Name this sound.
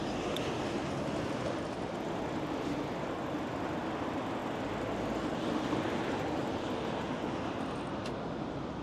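traffic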